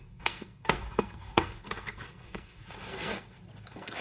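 A cardboard product box handled and opened by hand: a series of light taps and clicks, then a rubbing, sliding noise around three seconds in as a hard plastic carrying case is drawn out of the box.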